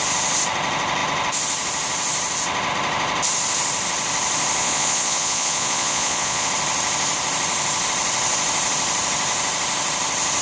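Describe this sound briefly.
Compressed-air siphon-feed spray gun hissing as it sprays a mahogany shading finish, over the steady running hum of an air compressor.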